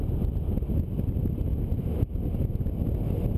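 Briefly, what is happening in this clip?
Wind buffeting a roof-mounted GoPro on a car driving at highway speed: a loud, steady low rumble of wind and road noise.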